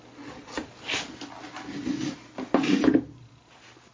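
A plastic wastebasket being handled and set down on a concrete floor, with rubbing and scraping sounds and the loudest knocks about three seconds in.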